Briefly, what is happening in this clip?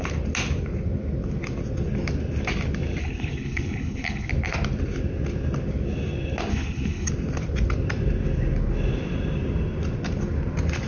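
Fingers and fingernails picking at and peeling the cellophane shrink-wrap off a small plastic eyeshadow palette: scattered crinkles and sharp little clicks.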